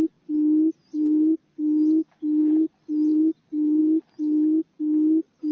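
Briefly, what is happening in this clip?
Barred buttonquail's low booming call.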